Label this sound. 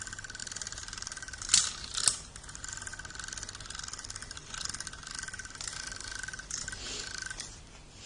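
toy motor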